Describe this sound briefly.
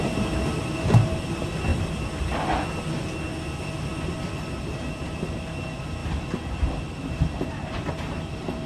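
Steady whine and hum from a parked airliner's running machinery, heard while walking off the aircraft.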